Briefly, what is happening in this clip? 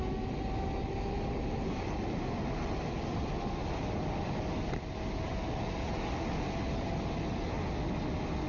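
Sport motorcycle engine accelerating hard through the gears. The revs climb in long rising pulls.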